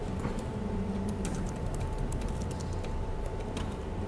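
Typing on a computer keyboard: a faint, irregular run of key clicks as a prompt is typed.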